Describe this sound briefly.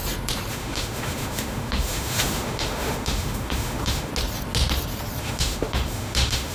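Chalk writing on a chalkboard: irregular sharp taps and short scratches as the letters go on.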